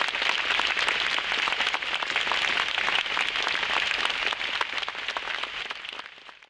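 Audience applauding, many hands clapping at once. The applause fades near the end and then cuts off suddenly.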